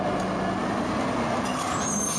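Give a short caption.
Peterbilt 320 garbage truck with a Wayne Curbtender body, its diesel engine running and revving up and down several times.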